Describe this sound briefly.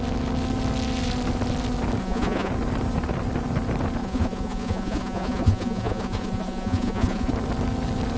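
Small multirotor drone's propellers and motors humming at a steady pitch as it climbs, with wind buffeting the microphone.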